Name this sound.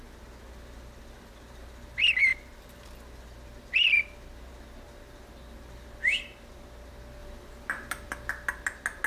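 budgie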